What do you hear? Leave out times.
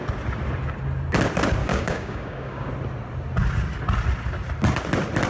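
Fireworks display finale: aerial shells bursting in rapid clusters of sharp bangs.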